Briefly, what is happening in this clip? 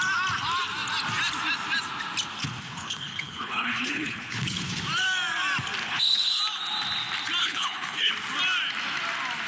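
Indoor volleyball match: a volleyball being struck and bouncing amid voices and shouts from the crowd and players.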